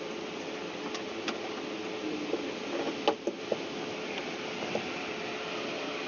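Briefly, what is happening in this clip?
Steady fan-like hum with a constant tone, under scattered light clicks and taps from a hand roller being worked over resin-wet fiberglass tabbing.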